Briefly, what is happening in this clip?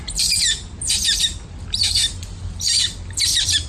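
Baby monkey screaming.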